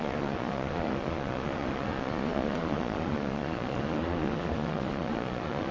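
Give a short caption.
Jet airliner engines running loud and steady, an even rush of noise with no change in pitch.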